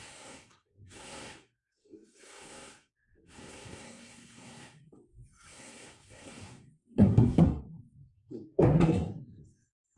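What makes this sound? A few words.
trowel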